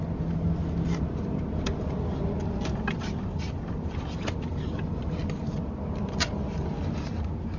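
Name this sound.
tools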